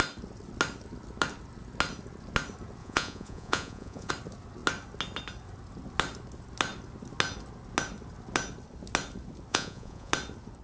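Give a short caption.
A steady hum.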